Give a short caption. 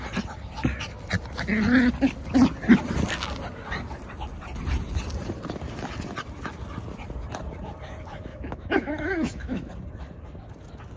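Puppies vocalizing during rough play.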